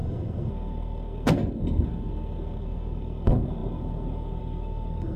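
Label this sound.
tank cannon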